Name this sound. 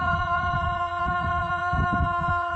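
human voice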